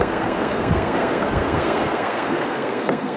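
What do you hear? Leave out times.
Fast river water rushing through a rapid around an inflatable PVC boat drifting down it, a steady rush that slowly grows louder.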